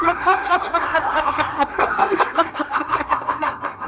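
People laughing hard: loud, continuous, rapid bursts of laughter.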